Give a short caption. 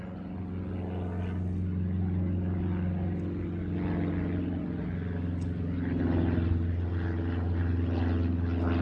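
Cessna 152 light plane flying overhead, its four-cylinder piston engine and propeller droning steadily.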